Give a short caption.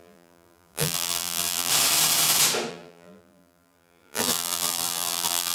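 MIG welder arc crackling as box-section steel is welded in, in four runs.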